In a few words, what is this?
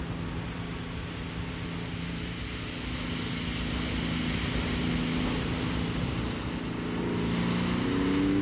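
motor drone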